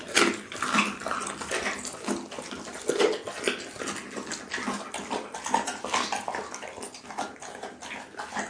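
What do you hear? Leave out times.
A pit bull chewing raw meat on the bone close to a microphone: wet smacking and a dense, irregular run of sharp crunches and crackles.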